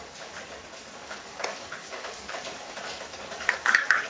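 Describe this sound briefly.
Small clicks and rubbing of a hand handling the rubber spark plug cap and lead on a motorcycle's air-cooled cylinder head.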